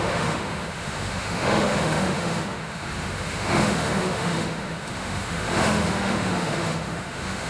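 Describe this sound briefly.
Large tracked whole-tree chipper's diesel engine running under load while it chips whole trees.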